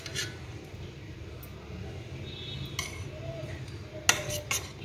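Scattered light clinks of kitchen utensils and dishes, a few separate taps with the sharpest about four seconds in, over a low steady background hum.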